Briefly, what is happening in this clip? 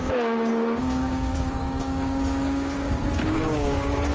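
Porsche GT car's flat-six engine running hard at high revs.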